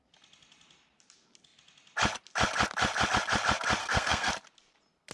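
Airsoft gun firing: a single shot about two seconds in, then a rapid full-auto burst of about fifteen shots lasting about two seconds, and one lone click near the end.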